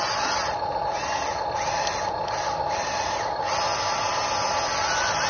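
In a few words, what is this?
RC excavator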